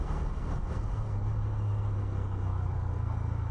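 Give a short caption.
Honda CB 150F's single-cylinder four-stroke engine running steadily while riding in traffic, under a steady haze of road noise.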